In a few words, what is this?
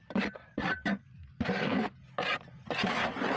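trowel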